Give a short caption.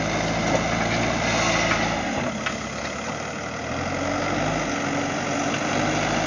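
Backhoe loader's diesel engine running under working load, its note rising and falling as the machine digs.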